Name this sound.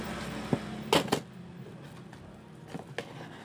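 vehicle engine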